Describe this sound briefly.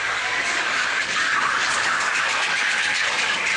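Go-kart driven at racing speed.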